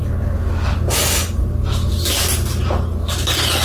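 Crispy deep-fried pork skin crunching as it is broken and chewed close to the microphone, in three short bursts about a second apart.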